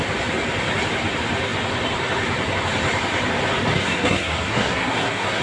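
Passenger train running at speed, heard from inside the moving coach: a steady, loud running noise of wheels and wind, with a slight swell about three and a half seconds in.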